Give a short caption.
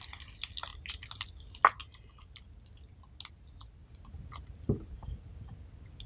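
Hands squeezing, pressing and stretching sticky slime mixed with crushed sea-buckthorn berries: dense runs of wet, crackling clicks.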